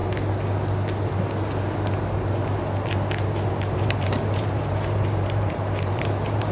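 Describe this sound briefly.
Rabbit crunching a crisp green vegetable stalk.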